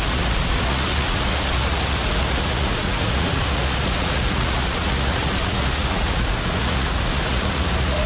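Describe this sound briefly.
Steady rushing of the Horseshoe Falls, a huge volume of water pouring into the gorge, as one unbroken loud noise heavy in the low end.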